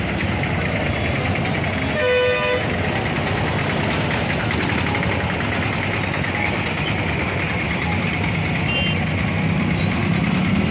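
Stalled road traffic: motorcycle and auto-rickshaw engines idling in a steady hum, with one short vehicle horn toot about two seconds in.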